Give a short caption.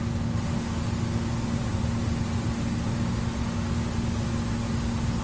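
Jacuzzi running with its jets on: a steady churn of rushing, bubbling water over a constant low hum.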